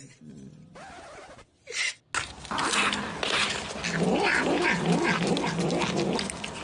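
Domestic tabby cat yowling and growling while a toothbrush is worked in its mouth, starting about two seconds in and running loud and wavering for about five seconds.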